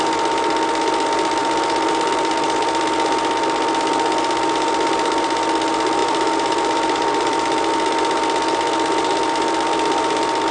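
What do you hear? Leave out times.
Film projector running: a steady mechanical whir with a fast, even clatter and a constant hum.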